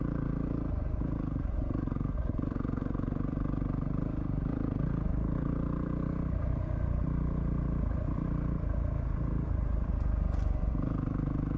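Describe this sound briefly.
A 250cc single-cylinder dual-sport motorcycle engine being ridden on a dirt trail.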